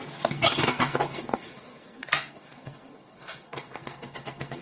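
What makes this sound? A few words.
hand tool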